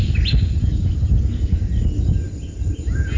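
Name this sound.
songbirds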